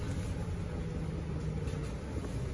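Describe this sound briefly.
Scania K230UB single-deck bus heard from inside the cabin while driving.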